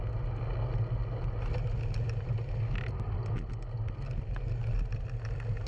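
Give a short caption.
Wind buffeting the microphone and tyre noise from a bicycle riding along a concrete path, a loud steady low rumble.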